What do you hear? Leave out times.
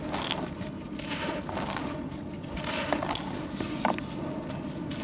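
Dusty charcoal slabs crumbled and crushed by hand: irregular gritty crunches and crackles, with crumbs and powder falling into a plastic tub.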